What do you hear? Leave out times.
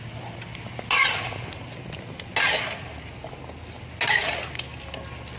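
A metal ladle scraping and knocking against a steel wok as vegetables are stir-fried.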